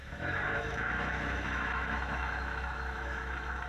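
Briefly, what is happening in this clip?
Truck-mounted asphalt spreader's engine running with a steady low hum as it lays asphalt.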